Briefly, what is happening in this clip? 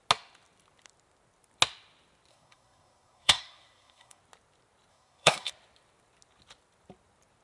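An axe chopping wood.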